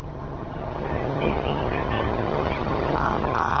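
Motorcycle ridden along a city road: a steady rush of wind over the microphone mixed with engine and tyre noise.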